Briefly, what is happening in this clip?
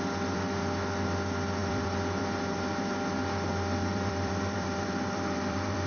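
Screw air compressor running loaded and building pressure.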